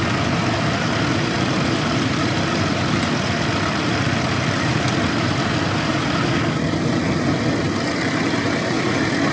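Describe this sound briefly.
Tractor engine running steadily under load while pulling a mounted plough through stubble.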